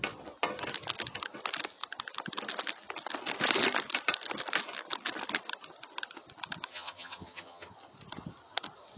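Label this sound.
pine branches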